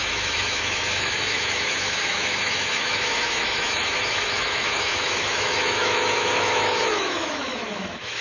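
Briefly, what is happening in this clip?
Bauer 1695E-B 13-amp corded right-angle drill boring through wood.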